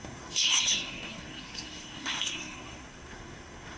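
A metal part clinks sharply and rings for a couple of seconds, with a second, lighter clink and ring a little over two seconds in. Faint bird chirps come in near the end.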